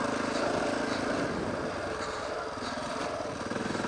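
Dirt bike engine running steadily while riding; the engine note eases off about one and a half seconds in and picks up again near the end.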